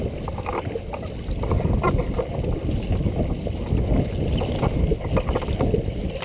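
Dragon boat under way at racing pace: water rushing and splashing against the hull and paddles as the crew strokes.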